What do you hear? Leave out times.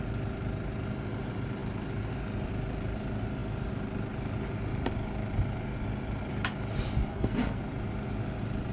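Steady engine-like hum, with a few light clicks and taps from handling small plastic valve parts.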